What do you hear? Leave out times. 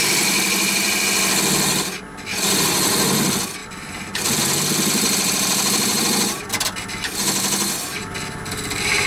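Parting tool cutting a groove into a wood blank spinning on a wood lathe, parting off a box lid: a steady scraping hiss with the lathe running, broken by many brief dips.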